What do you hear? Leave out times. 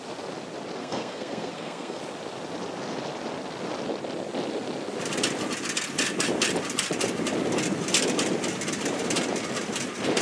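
Wind buffeting the microphone while riding a bicycle along a road, a rough, fluctuating rumble.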